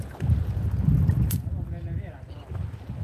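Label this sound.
wind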